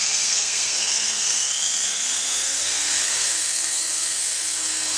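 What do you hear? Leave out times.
Small RC helicopter spooling up.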